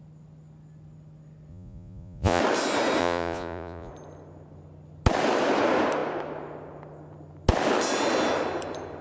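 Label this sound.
pistol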